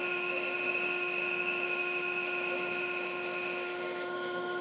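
Band saw running steadily with a 10-teeth-per-inch, half-inch-wide blade slowly slicing a disc off an epoxy-laminated wood block: a steady machine hum with several held tones over a light hiss.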